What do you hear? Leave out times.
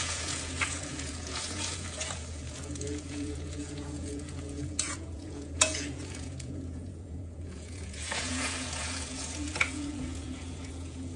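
Egg and vegetable batter sizzling on the hot buttered plates of an electric waffle maker as it is spooned in, the hiss swelling and fading with each spoonful.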